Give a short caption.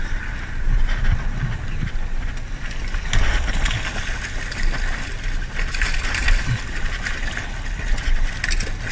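A hooked salmon splashing and thrashing in shallow water against the rocks, with wind rumbling on the microphone.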